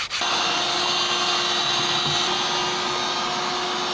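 A few last hand-sanding strokes on wood, then a shop vacuum comes on suddenly about half a second in and runs steadily with a constant hum and hiss.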